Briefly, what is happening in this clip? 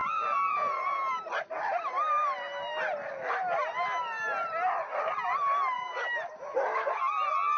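A team of harnessed sled dogs howling and barking all at once, many voices overlapping without a break. This is their excitement at being hitched to the sleds, eager to run.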